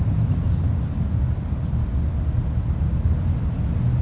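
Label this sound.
golf putter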